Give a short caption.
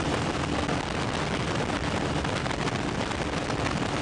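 Steady drone of a piston aircraft engine in flight, largely buried under heavy wind buffeting on the microphone.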